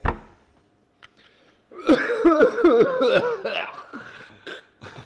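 A man coughing hard in a loud fit of about two seconds, starting about one and a half seconds in and trailing off into smaller coughs, after a single thump near the start.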